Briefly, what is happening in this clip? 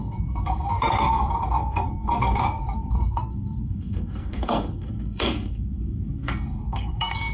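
Tableware clinking as a soup bowl is handled at the table.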